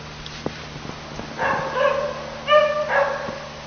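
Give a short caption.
A dog barking faintly, about half a dozen short barks in a few bursts.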